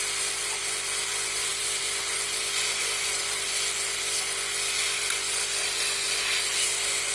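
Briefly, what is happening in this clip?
Hot-air rework gun blowing a steady hiss of hot air onto a motherboard VRM MOSFET to desolder it. The MOSFET has tested shorted on all three pins.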